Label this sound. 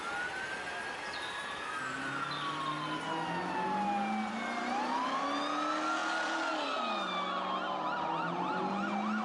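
siren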